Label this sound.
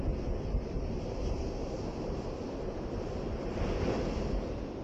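wind noise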